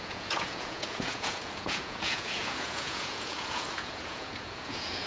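Loose grit and small stones being scraped together by hand on a concrete slab: a few sharp clicks and scratches over a steady hiss.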